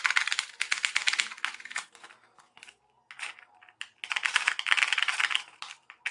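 Knife tip scraping around the edge of a hole in a plastic jar lid as the lid is turned against it, widening the hole. The scraping comes as rapid clicking runs: one of about two and a half seconds at the start, another around four and a half seconds in, and a short one near the end.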